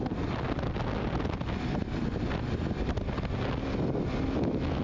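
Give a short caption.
Honda CRF450RL's single-cylinder four-stroke engine running hard at speed, buried in heavy wind noise on the microphone.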